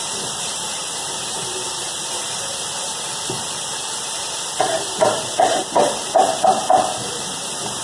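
Kitchen knife chopping on a wooden cutting board: a quick run of about seven sharp knocks, about three a second, starting a little past halfway, and one more near the end. Before that there is only a steady, faint hiss from meat frying in a pan.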